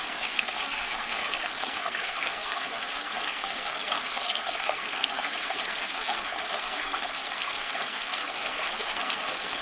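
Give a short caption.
Running water rushing steadily and without a break, like a stream or cascade.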